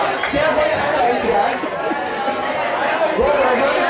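Several people talking at once: chatter of a small crowd in a room.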